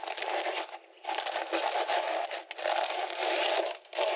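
Dry, fibrous nest box pad crackling and rustling as it is pushed and squeezed by hand into a tight wooden nesting box, in about four bouts with short pauses between them.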